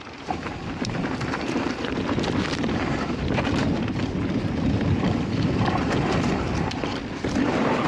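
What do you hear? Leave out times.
Mountain bike riding over a rocky trail: tyres rolling and crunching on rock.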